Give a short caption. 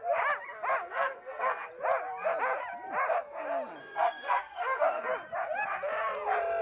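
A team of excited sled dogs barking, yipping and howling all at once, eager to set out.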